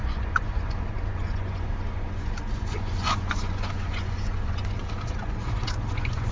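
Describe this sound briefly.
Steady low hum of a car cabin, with a few faint chewing and mouth clicks now and then.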